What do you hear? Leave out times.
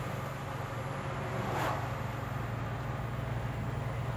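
Lorry driving, heard from inside the cab.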